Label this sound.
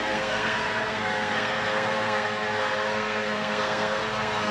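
forage harvester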